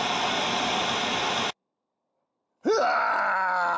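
Television static hiss that cuts off abruptly a little under two seconds in. After a second of silence, a man's voice lets out a long, drawn-out groan.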